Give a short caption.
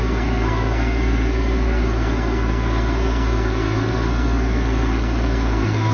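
Rural King RK25 compact tractor's engine running steadily while the front loader with pallet forks works at a big log.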